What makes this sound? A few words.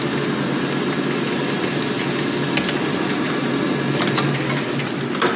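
slip roll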